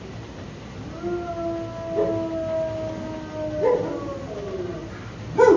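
Dog howling in a shelter kennel: one long, slightly falling howl starting about half a second in, with a few short barks over it and a louder bark near the end.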